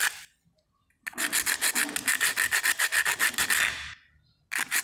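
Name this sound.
sandpaper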